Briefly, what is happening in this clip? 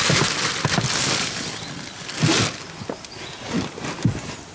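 Irregular knocks, clicks and rustling of fishing tackle being rummaged through: small boxes and gear handled and set down.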